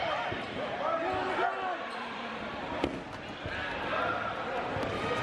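Several players shouting and calling out at once, with dodgeballs thudding and bouncing on a hardwood gym floor; one sharp smack stands out about three seconds in.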